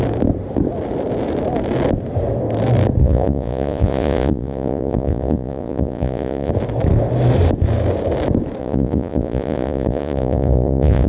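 Aerial fireworks display: shells bursting in quick, irregular succession, with sharp bangs over a continuous rumble and crackle.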